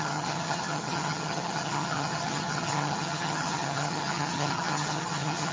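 Silvercrest Monsieur Cuisine Connect kitchen robot running its knead function: a steady motor hum as the blade works bread dough in the bowl.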